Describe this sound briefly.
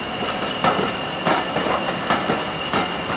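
Train of coaches hauled by Class 20 diesel locomotives rolling slowly past, with a steady high-pitched whine over the noise of the train and a scatter of wheel clicks over rail joints and pointwork.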